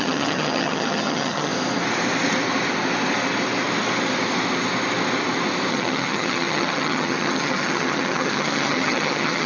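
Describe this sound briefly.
Combine harvesters running steadily while harvesting corn.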